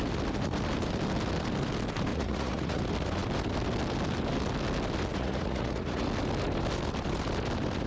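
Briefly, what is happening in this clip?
Kawasaki VN1600 Mean Streak V-twin motorcycle running steadily at cruising speed, mixed with heavy wind noise on the handlebar camera's microphone.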